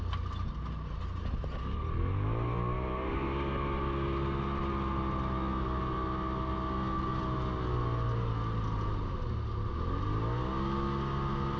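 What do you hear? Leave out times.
A vehicle engine revving up under way.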